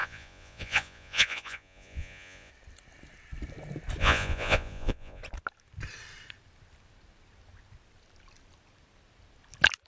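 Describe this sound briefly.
Seawater sloshing and splashing around a camera held at the surface, with irregular sharp splashes and knocks as a speared white seabass is handled in the water.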